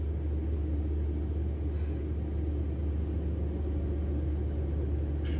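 Heavy diesel truck engine idling: a steady low rumble that holds even throughout.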